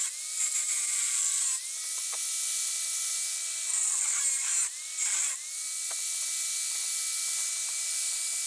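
Angle grinder with a cutoff disc scoring across flat aluminum bar: a steady motor whine under a high cutting hiss, the whine sagging and recovering a few times as the disc is worked through the metal.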